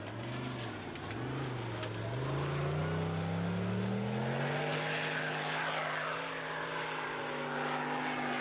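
Formula Offroad hill-climb buggy's engine revved up and down twice, then rising to high revs and held there as the car claws up a sand slope. A hiss of spinning tyres throwing sand runs under it in the middle. The sound drops out briefly near the end.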